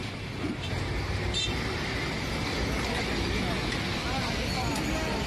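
Street traffic noise: a steady rumble with indistinct voices in the background, and a short sharp sound about a second in.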